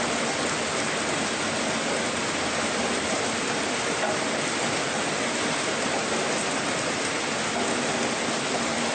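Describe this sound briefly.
Heavy rain falling steadily, an even hiss of water with a few brief louder spots.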